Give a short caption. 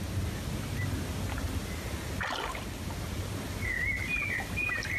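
Water trickling and lapping over a steady low wind rumble.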